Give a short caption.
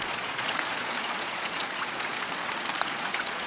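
Heavy rain falling: a steady hiss with many sharp, close drop hits scattered all through it.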